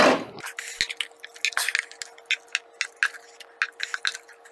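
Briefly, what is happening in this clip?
A spoon or spatula scraping and tapping against a blender jar and a stainless steel mixing bowl as thick ground raw meat is emptied out.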